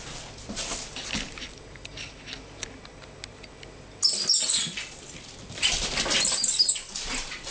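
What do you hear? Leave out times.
Lemming squealing in short, shrill bursts in distress as a kitten attacks it, with scuffling and pattering of paws on a wooden floor.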